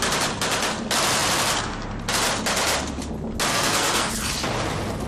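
Automatic weapons firing in several long bursts of rapid shots, over a steady low rumble.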